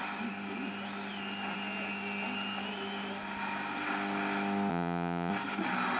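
Static and hiss from a Maxitronics kit regenerative shortwave receiver playing through a loudspeaker as it is tuned across the band, over a steady hum from the loudspeaker setup. A faint whistle slides in pitch about half a second in and then holds: the receiver beating against an empty carrier.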